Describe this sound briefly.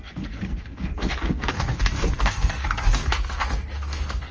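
Footsteps on tatami mats.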